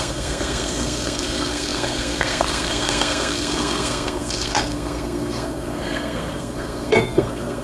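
Homemade HHO (oxyhydrogen) generator and nine-tip burner running at about 90 watts: a faint steady hiss over a low steady hum. One sharp click comes about four and a half seconds in and two more close together near the end.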